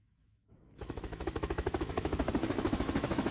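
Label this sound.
kitten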